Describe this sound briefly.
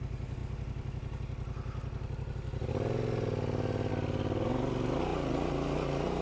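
Adventure motorcycle engine running steadily.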